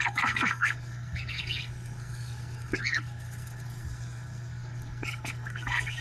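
White domestic goose close to the microphone, giving a quick series of short honking calls in the first second. A few high, thin peeps from young birds follow about one and a half seconds in, and there is one more short call about three seconds in.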